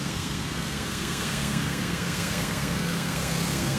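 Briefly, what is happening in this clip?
Steady low rumble of outdoor background noise, even throughout, with no monkey calls.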